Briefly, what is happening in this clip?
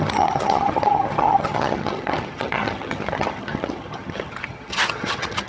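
Sneaker footsteps going quickly down outdoor concrete stairs, a fast, irregular series of taps and scuffs.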